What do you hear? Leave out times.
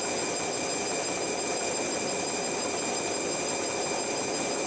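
Hotpoint HV5L125 washing machine spinning, its motor giving a steady high whine over a rushing drum noise.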